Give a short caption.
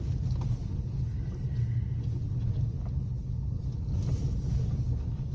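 A car driving on a rough dirt track, heard from inside the cabin: a steady low rumble of engine and tyres, with a few faint clicks and rattles.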